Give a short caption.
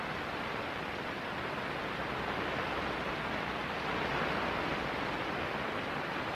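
Jupiter's decametric radio emission (L-bursts) played back as shortwave receiver static.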